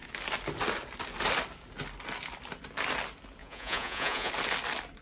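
Plastic snack packets crinkling as they are handled and shuffled in the hands, in irregular rustling bursts.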